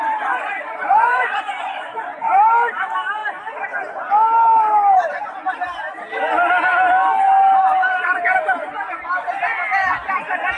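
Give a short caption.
Large crowd of men shouting and chattering, many voices overlapping, with several louder drawn-out shouts rising out of the din.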